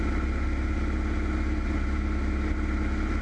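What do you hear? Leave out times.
Single-engine Cessna's piston engine and propeller running steadily in cruise, heard from inside the cockpit as a loud, constant drone.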